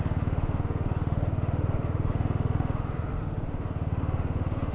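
Motorcycle engine running at a steady speed while riding on a dirt road, its note made of rapid, even pulses.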